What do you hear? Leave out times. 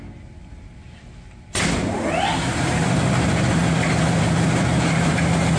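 CEMCO UF-2137-SE wide belt sander starting up.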